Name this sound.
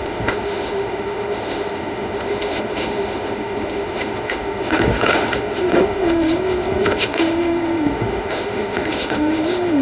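plastic container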